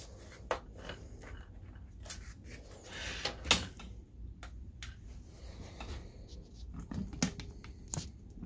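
Scattered small clicks and knocks of hands handling an opened projector and plugging in its power cord, the loudest knock about three and a half seconds in.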